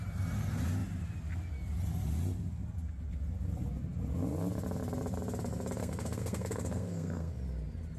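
Holden Commodore sedan's engine revved as the car pulls away, its pitch rising and falling several times over a few seconds about halfway through over a steady, low exhaust note.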